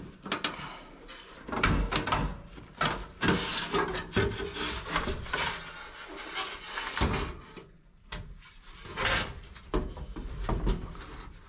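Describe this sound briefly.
Irregular metal knocks, clunks and scraping as a fan coil unit's fan motor assembly is worked loose and pulled out of its sheet-metal cabinet.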